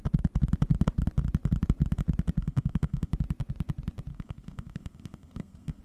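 Fast rhythmic ASMR tapping, about ten dull taps a second, fading after about four seconds and stopping shortly before the end.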